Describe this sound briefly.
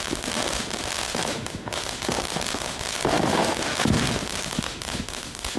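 Ground fountain firework hissing and crackling as it sprays sparks.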